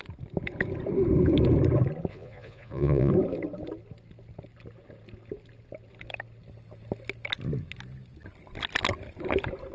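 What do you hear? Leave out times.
Muffled underwater water sounds picked up by an action camera held underwater: several long stretches of bubbling, rushing water between quieter spells, with scattered sharp clicks and knocks.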